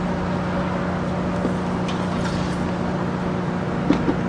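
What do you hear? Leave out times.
Northstar commuter train standing at the platform with a steady hum from its idling equipment.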